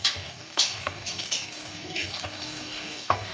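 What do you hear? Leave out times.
Potatoes in poppy-seed paste frying in oil in a kadai, sizzling steadily while a silicone spatula stirs them and scrapes the pan, with a few louder scrapes and knocks. The paste is being fried dry until the oil separates.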